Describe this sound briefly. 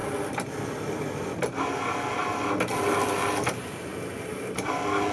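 Cricut Maker cutting machine's motors whirring in runs of steady pitched tones, broken by three short pauses, as it draws the cutting mat in, moves the cutting carriage and feeds the mat back out.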